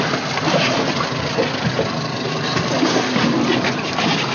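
Wind and water noise aboard a small open fishing boat at sea, with a few light knocks.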